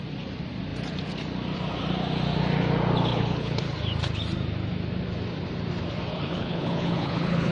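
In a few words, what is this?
vehicle engine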